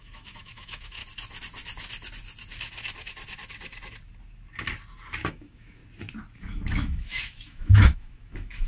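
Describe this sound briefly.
Small brush scrubbing rapidly back and forth over a Peugeot 307 BSI circuit board wet with thinner, cleaning the soldered side.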